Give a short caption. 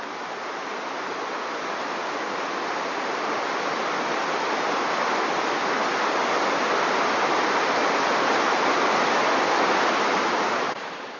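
Cheremosh mountain river rushing over rocks in its rapids.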